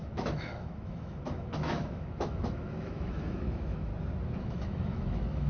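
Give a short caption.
Steel pry bar levering and knocking against the lock stile of an Xpanda expanding steel security gate.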